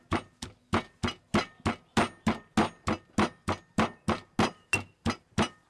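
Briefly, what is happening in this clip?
Stone pestle pounding in a heavy stone mortar.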